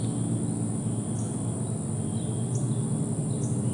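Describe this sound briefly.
Evening insect chorus: a steady high-pitched drone.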